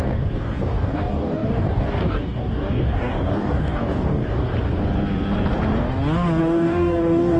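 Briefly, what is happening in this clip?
Motocross bike engine revving hard on the track, its pitch climbing and dropping back with each gear change.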